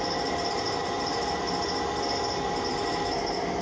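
Steady machine hum with fixed whining tones, and a high chirp repeating a few times a second.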